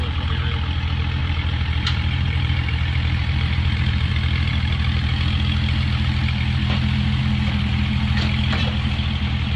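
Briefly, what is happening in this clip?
2017 Dodge Viper ACR's 8.4-litre V10 running at a steady low idle as the car rolls down a car-hauler ramp.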